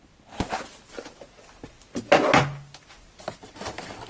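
Cardboard boxes being handled in an opened shipping carton: light taps and scrapes, with two sharp knocks in quick succession about halfway through.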